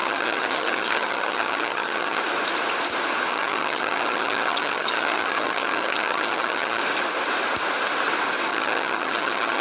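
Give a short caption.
Steady, loud rain falling: an even hiss, densely crackling with the small ticks of close drops.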